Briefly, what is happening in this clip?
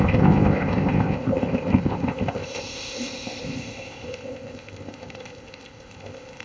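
Scuba diver breathing through a regulator underwater.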